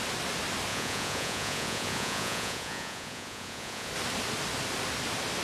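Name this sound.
waterfall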